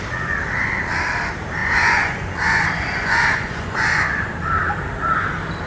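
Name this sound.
crow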